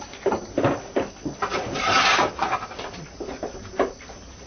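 Pigs grunting in short, irregular bursts, with one louder squeal about one and a half seconds in.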